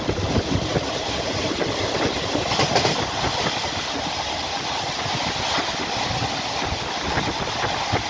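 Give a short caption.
Blue-skin diesel-hauled passenger train running along the line, heard from inside the carriage: a steady rumble of the coach rolling, with irregular clacks of the wheels over the rails.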